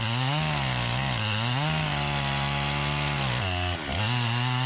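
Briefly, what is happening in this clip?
Stihl MS 661 two-stroke chainsaw with a 36-inch bar running near full throttle in an Alaskan chainsaw mill, ripping a slab along a log.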